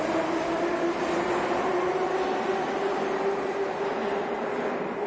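Metro train pulling out of the station: a loud, steady rumble with a traction-motor whine that slowly rises in pitch as it gathers speed.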